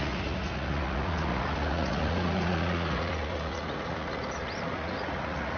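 Double-decker bus driving along and away, its engine running with a steady low drone under road and traffic noise. The sound cuts off abruptly shortly before the end.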